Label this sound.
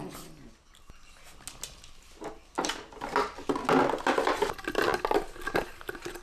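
dog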